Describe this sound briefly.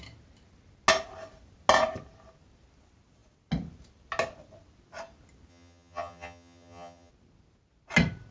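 Metal slotted skimmer clinking and scraping against a frying pan and a plate as peels and a cinnamon stick are lifted out of the oil: an irregular series of separate clinks and taps.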